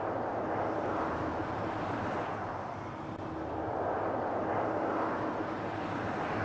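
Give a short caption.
Airbus A330 jet airliner on final approach with its gear down.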